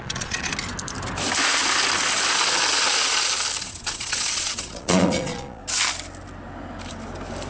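Bulk ice vending machine dispensing loose ice cubes into a plastic bucket: a few mechanical clicks, then a rushing clatter of ice pouring down the chute for about two and a half seconds. About five and six seconds in come two louder clatters of ice spilling onto a metal grate.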